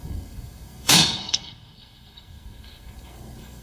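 A single shot from a suppressed Remington 700 in .300 Remington Ultra Magnum, about a second in, with a quickly fading tail. A second, smaller sharp crack follows about half a second later.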